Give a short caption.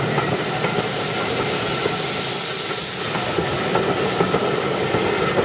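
Maroon-and-cream passenger coaches rolling slowly past at close range, their wheels clattering over the rail joints.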